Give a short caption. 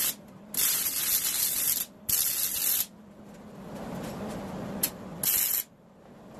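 MIG welder's arc burning as a steel tube is welded to a steel plate, heard as a bright hiss in bursts.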